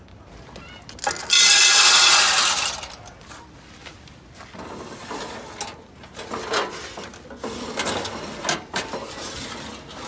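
Sheet-steel parts of a pellet rocket stove being handled: a loud metallic scrape about one and a half seconds in, then a run of lighter clanks and rattles as the front door and grate of the firebox are worked open.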